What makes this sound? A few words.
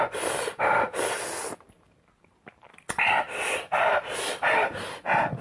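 panting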